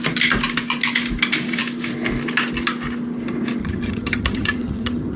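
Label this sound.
handling noise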